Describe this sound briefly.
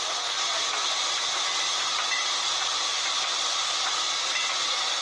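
Band sawmill running, its belt-driven drive pulley spinning under the saw table: a steady, even hiss of machinery.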